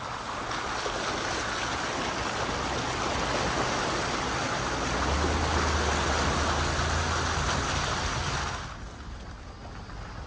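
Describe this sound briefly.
Chevrolet Suburban driving slowly along a muddy trail, its engine a steady low rumble.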